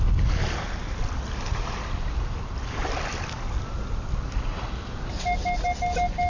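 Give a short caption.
Low rumble of wind and small waves on the shore.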